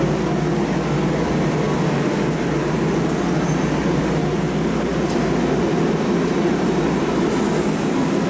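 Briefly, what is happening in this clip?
MARTA rapid-transit train running through an underground station, a steady rumble of the train's wheels and equipment echoing off the platform walls.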